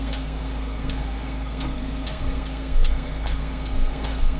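Light plastic clicks and taps, unevenly spaced at about two a second, as cornstarch is shaken and tapped out of a plastic tub, over a faint steady low hum.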